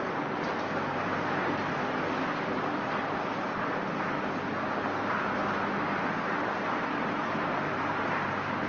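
A steady mechanical hum under an even rushing noise, unchanging throughout.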